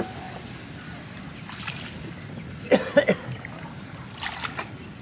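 Small wooden boat being poled through a flooded rice field: water lapping and trickling against the hull, with a cluster of short sharp sounds about two and a half seconds in.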